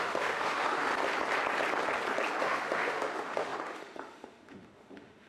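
Audience applauding, starting at full strength and dying away about four seconds in.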